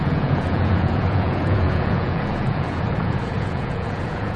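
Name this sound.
car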